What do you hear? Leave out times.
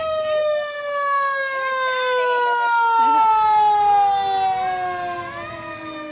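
Fire truck siren wailing as the trucks pass on an emergency call.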